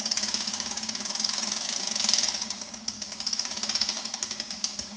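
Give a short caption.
Bicycle drivetrain spinning on a workstand: a freshly lubricated chain running over Shimano Dura-Ace chainrings, rear sprockets and derailleur pulleys, a steady fast ticking whirr.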